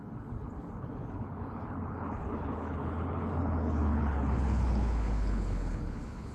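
A road vehicle driving past, its tyre and engine noise growing to a peak about halfway through and fading away, with a deep rumble underneath.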